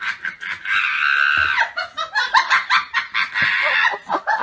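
A person laughing hard in quick high bursts, breaking twice into a long held high squeal.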